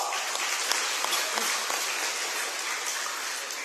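Group of people applauding in a gymnasium, the clapping dying away over a few seconds.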